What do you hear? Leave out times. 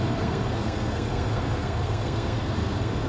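Steady cockpit noise of a fighter jet in flight.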